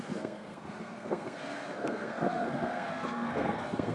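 Off-road race truck's engine running hard as it climbs a dirt hill. Its steady note wavers slightly in pitch and grows a little louder.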